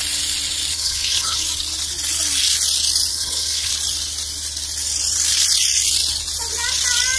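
Two Tamiya Mini 4WD cars with Hyper-Dash motors running laps on a concrete track: a high, hissing whir of motors, gears and tyres that swells and fades every few seconds as they pass. A child's high voice calls out briefly near the end.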